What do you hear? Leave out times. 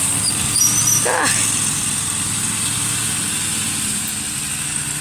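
Small gasoline engine running at a distance.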